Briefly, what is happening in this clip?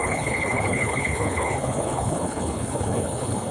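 Australian bush ambience.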